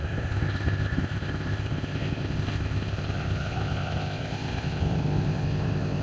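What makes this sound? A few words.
motorcycle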